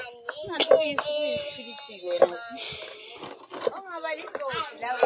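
People talking, a child's voice among them, over a wooden pestle pounding soft monkey-orange (umgwadi) pulp in a wooden mortar, with a few dull thuds.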